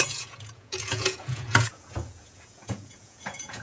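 A spoon stirring yogurt raita in a steel pot, clinking and scraping against the metal in several strokes over the first two seconds, then only a few fainter clicks.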